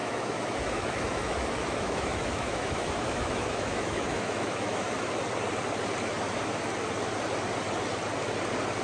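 A shallow river rushing over a rocky riffle: a steady wash of flowing water.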